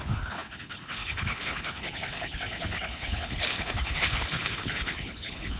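An animal panting.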